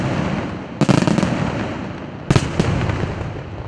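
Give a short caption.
Aerial firework shells bursting: sharp bangs.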